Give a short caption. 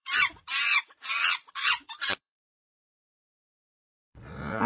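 A monkey giving five short, high calls in quick succession.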